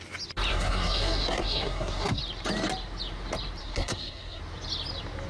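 A low rumble sets in suddenly about half a second in and eases off, with several sharp knocks and clunks of handling inside a van's cab. Short high chirps run through it.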